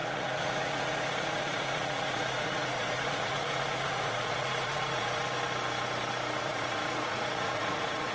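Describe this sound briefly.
2003 Toyota Camry's 2.4-litre four-cylinder (2AZ-FE) engine idling with a pretty loud mechanical noise.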